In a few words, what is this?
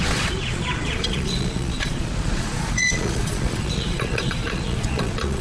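socket wrench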